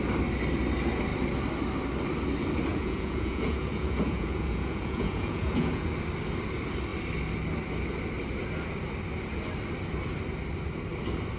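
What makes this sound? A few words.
diesel locomotive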